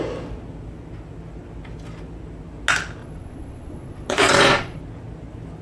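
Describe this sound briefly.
Scattered metallic clicks and clatters of a screwdriver and small screws against a satellite receiver's sheet-metal chassis as its power-supply board is unscrewed and lifted out.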